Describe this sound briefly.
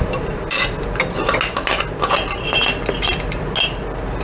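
Irregular metal clinks and taps as the chrome headlight bucket of a Jawa motorcycle is handled and fitted with its lamp holder and mounting rod.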